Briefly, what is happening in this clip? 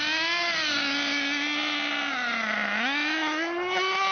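HPI Trophy 3.5 nitro R/C buggy's small two-stroke glow engine running at high revs, with its whine climbing on the straights and falling off into the corners, over and over. Now and then it drops away suddenly as the throttle is lifted.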